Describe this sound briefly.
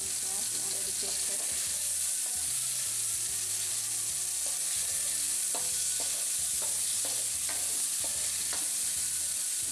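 Wet ground spice paste (shallot, garlic, turmeric and candlenut) hitting hot oil in a wok.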